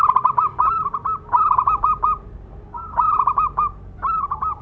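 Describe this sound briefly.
Zebra dove (perkutut) calling.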